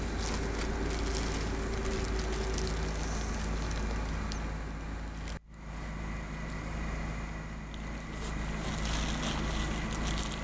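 A steady low mechanical drone with a faint steady whine above it and scattered light ticks, broken by a sudden brief dropout about five and a half seconds in.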